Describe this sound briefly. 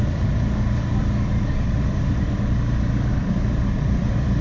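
Motorbike engine running steadily at low riding speed, heard from the moving bike.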